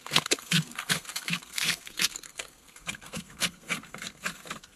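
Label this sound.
hand tool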